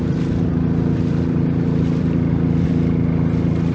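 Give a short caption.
Long-tail boat's engine running steadily under way, one even droning note.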